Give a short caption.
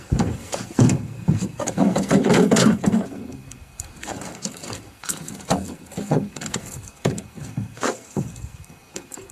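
Handling noise of a freshly landed lake trout in a boat.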